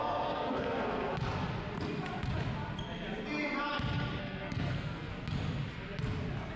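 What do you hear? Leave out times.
Volleyball players' voices calling out on an indoor court.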